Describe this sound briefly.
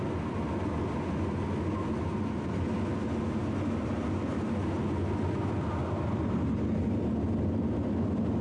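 Claas Lexion 750 Terra-Trac combine with its 18-row corn head, running steadily under load while harvesting corn, heard from inside the cab. It is a loud, continuous machine drone with a steady whine on top.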